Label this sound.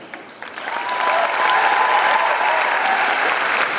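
audience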